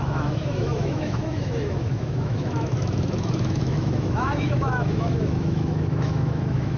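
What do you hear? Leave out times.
People talking over a steady low hum, with more voices in the background.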